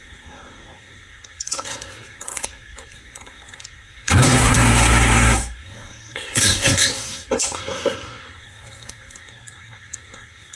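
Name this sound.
desoldering pump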